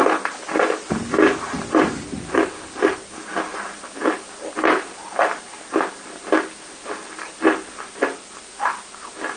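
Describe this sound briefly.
Close-miked biting and chewing of water-soaked, fully roasted nakumatt (baked edible clay), giving many sharp, irregular crunches and cracks.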